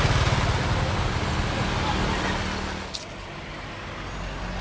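Small motorbike engine passing on the road, at its loudest around the start and fading away about three seconds in.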